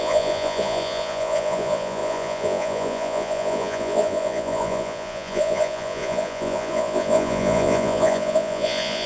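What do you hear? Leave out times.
Underwater sound picked up by a camera in its housing.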